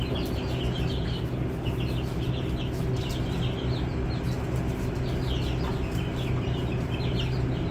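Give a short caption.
Many young chicks peeping, a steady stream of short, high chirps overlapping one another, over a steady low hum.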